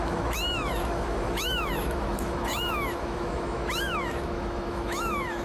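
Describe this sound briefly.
Newborn British Shorthair kitten mewing over and over.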